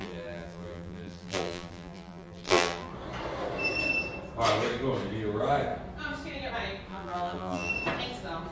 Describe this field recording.
Recorded inside the security office at Muhlenberg College during a busy day.